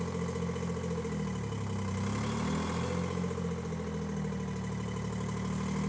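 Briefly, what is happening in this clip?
Rebuilt 1959 GM Detroit Diesel 3-71, a two-stroke three-cylinder diesel, running loudly just after starting.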